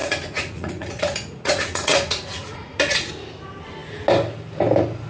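Stainless steel mixer jar knocking and scraping against a steel mesh strainer as thick chutney paste is tapped out of it: a run of irregular metal clanks with short ringing, the loudest about four seconds in.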